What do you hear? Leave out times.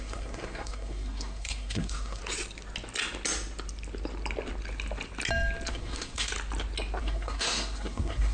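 Two people eating soup and fufu by hand from ceramic plates: wet, sticky scooping sounds, with scattered sharp clicks and taps of fingers and food against the plates.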